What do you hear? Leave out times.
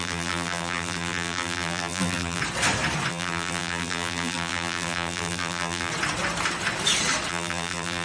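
Automatic compressor-shell welding machine running: a steady, fast mechanical chatter over a low hum, with several sharp clanks as its fixtures move and clamp the steel compressor shell.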